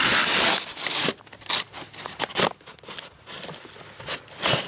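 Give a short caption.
A cardboard box and its packaging being opened and handled by hand: crinkling, scraping and clicking of cardboard and paper.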